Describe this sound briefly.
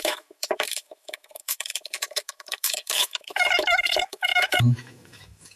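Irregular sharp clicks and small metallic clinks of a screwdriver on the back-panel screws of a speaker cabinet as it is unscrewed and handled.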